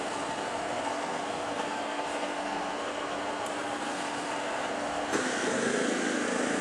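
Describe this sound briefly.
Diesel engine of a Ural truck-mounted crane running steadily as the crane lifts a load. The tone and level shift abruptly several times.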